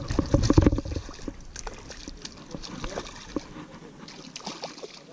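Water splashing with knocks and a deep rumble of handling noise through the first second or so, thinning out into scattered small splashes and clicks that fade away.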